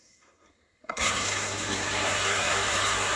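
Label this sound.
coffee machine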